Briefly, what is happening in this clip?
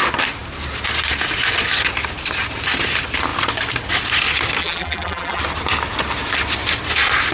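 Paper instruction manual being handled and its pages turned: irregular crinkling rustles with a few sharper snaps.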